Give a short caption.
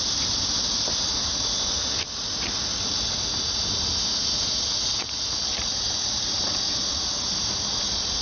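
Steady, loud chorus of cicadas, a dense high hiss with no break, with a few sharp clicks over it.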